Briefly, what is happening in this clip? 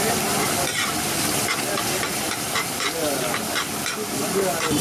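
A metal spatula scraping and clicking against a flat iron tawa as eggs and fish are chopped and stirred, over a steady frying sizzle.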